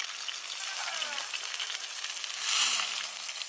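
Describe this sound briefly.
Chicken drumsticks sizzling as they shallow-fry in oil on a flat iron griddle: a steady crackling hiss.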